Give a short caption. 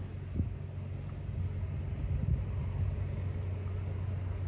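Fireworks exploding.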